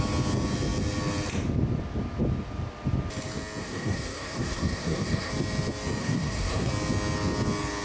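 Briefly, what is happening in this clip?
Pulse MIG welding arc from an HTP ProPulse 220 running 0.030 steel wire under 90% argon / 10% CO2: a steady harsh buzzing hiss over a hum of several steady tones, starting suddenly as the trigger is pulled.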